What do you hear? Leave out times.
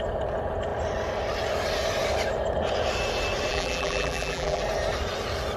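Radio-controlled model dump truck driving loaded over sand: a steady whine from its electric drive motor and gears over a low rumbling noise.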